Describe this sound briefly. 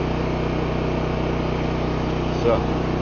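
Black + Decker BXGNi2200E petrol inverter generator running steadily at an even pitch under the load of charging a power station.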